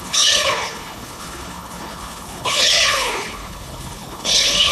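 Kittens meowing: three separate meows, each sliding down in pitch, spaced a second or two apart.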